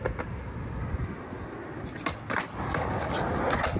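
Skateboard rolling on concrete with a steady low rumble, broken by a few sharp clacks in the second half. The loudest clack, just before the end, is the tail popping for a switch pop shove-it.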